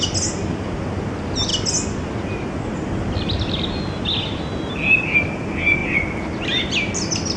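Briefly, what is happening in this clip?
Small songbirds calling: repeated short, high chirps and brief trills, with short pauses between them.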